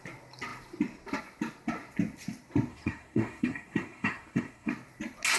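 Footsteps walking briskly, about three steps a second, with a brief louder noise near the end.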